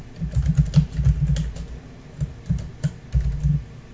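Typing on a computer keyboard: a quick, irregular run of keystrokes with a short pause or two.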